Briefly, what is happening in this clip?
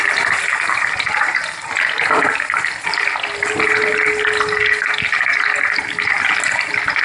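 Marinated meat pieces deep-frying in hot oil in a kadhai: a steady crackling sizzle, with a few clicks from the spoon stirring them.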